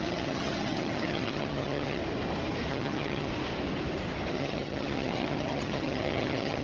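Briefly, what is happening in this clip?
A freight train rolling past close by: steel wheels on the rails making a loud, steady rumble with a run of clicks.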